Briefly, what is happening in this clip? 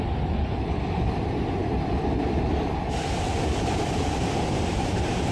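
Sea surf breaking and washing up a sandy beach: a constant low rumble.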